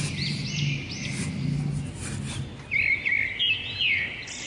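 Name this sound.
bird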